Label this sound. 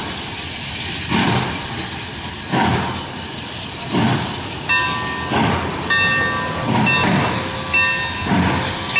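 steam locomotive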